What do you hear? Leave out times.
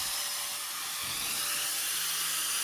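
Electric angle grinder running steadily.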